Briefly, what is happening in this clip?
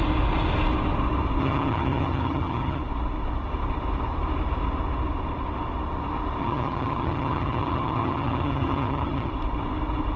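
Motorcycle riding on the road: the engine runs steadily under strong wind and road noise.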